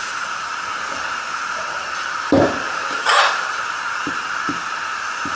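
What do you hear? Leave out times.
Cling film crinkling as it is pulled off a plastic cup of frozen homemade ice cream.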